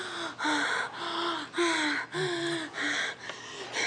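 A woman's breathy moans and gasps, about two a second, each falling in pitch, with heavy breathing between them.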